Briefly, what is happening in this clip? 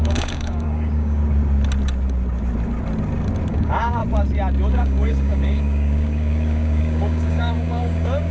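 A VW Gol's engine heard from inside the cabin while driving.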